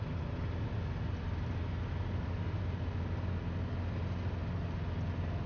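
Engine of a small utility vehicle running at a steady speed while riding in it, a constant low drone with road and wind noise.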